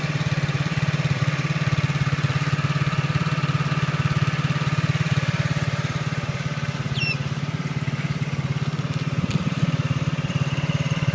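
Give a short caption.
Small motorbike engine running steadily at a low, even pace while riding, with no revving.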